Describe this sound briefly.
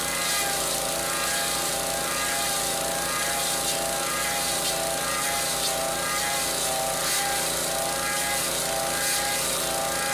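Small gasoline engine running steadily under load, driving a log lathe's rotating knife head as it cuts a cedar log round, with a steady hiss of wood and bark being shredded.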